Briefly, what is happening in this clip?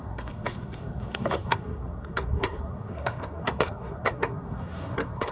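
Small wrench clicking against the steel tie rod of an electric ATV as the rod's adjuster is turned bit by bit to set the front wheel's alignment.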